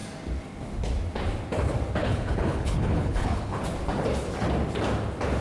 Dpto. Prehistoria y Arqueología - Facultad de Filosofía y Letras, 28049 Madrid, España - Faculty stairs
In this audio you can hear people going up and down the faculty stairs. The materials with which the stairs have been constructed, have made the stairs produce a sound that has become a characteristic sound of this faculty.
Gear:
Zoom h4n
- Cristina Ortiz Casillas
- Erica Arredondo Arosa
- Carlos Segura García
- Daniel Daguerre León